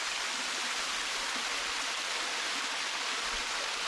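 Small waterfall pouring onto rocks: a steady, even rush of falling water.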